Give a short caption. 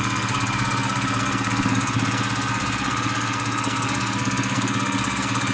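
Juki TL2000Qi straight-stitch sewing machine running steadily while free-motion quilting, its needle stitching through the quilt layers.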